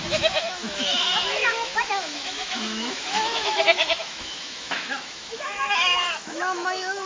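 Goats bleating several times, mixed with young children's voices.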